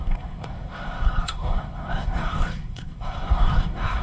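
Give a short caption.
Domestic geese honking several times in a series of short nasal calls.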